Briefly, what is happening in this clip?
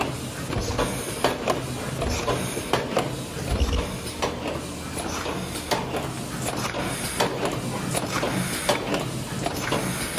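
Paper takeaway box forming machine running at production speed. Its mechanism clacks and knocks rapidly and continuously over a steady machine hum.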